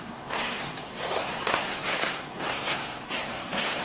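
Plastic cling film crinkling faintly in irregular rustles as it is stretched over a bowl and pressed down around the rim.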